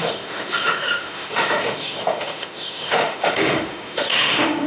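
Footsteps and knocks on an open wooden staircase as a child climbs it holding the railing. There are a few light knocks, then two louder thumps about three and a half and four seconds in.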